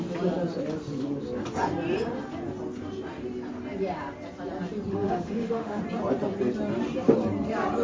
herne-unser fritz - die gutsstuben